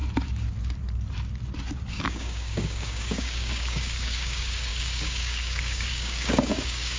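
Pressurised water spraying from a leaking PVC water line, a steady hiss that comes up about two seconds in, after a few clicks and knocks as the water is turned on at the meter valve. The leak is at a PVC tee whose glue joint has come loose.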